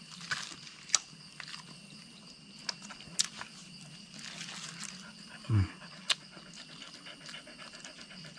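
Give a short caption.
A hunting dog eating food fed to it by hand: scattered small clicks and smacks of its mouth and teeth as it chews.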